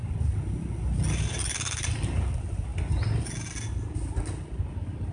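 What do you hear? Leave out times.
An unseen animal calling.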